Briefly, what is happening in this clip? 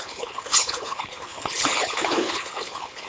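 A dense school of pangasius (striped catfish) thrashing and splashing at the surface of a pond: a continuous, uneven churn of water with sharp slaps now and then.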